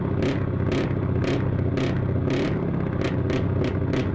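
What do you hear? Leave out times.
Scania 164 T480's V8 diesel engine, loud through triple chrome side exhaust pipes.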